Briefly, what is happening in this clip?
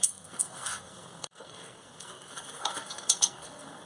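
Soft pats and light taps of chopped tomato and herbs dropped by hand into a stainless steel bowl of raw chicken, with a few sharper clicks mixed in.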